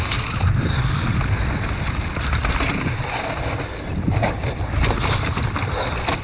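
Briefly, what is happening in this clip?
Wind buffeting an action camera's microphone during a fast mountain-bike descent, with the tyres rolling over dirt and leaves and the bike rattling and clicking over bumps in the trail.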